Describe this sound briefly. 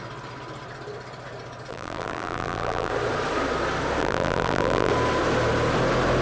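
Yamaha F9.9B two-cylinder four-stroke outboard idling steadily in a test tank, running well.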